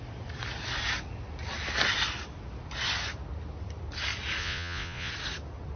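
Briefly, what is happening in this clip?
Hand trowel scraping across wet concrete as it is smoothed and levelled in a border form.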